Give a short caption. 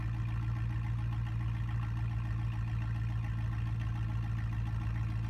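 A 2005 Chevy Silverado's 5.3 L V8 idling steadily through its exhaust.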